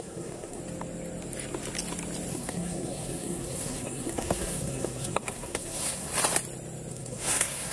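A steady low motor hum with scattered light clicks, and two short bursts of rustling through grass and leaves about six and seven seconds in.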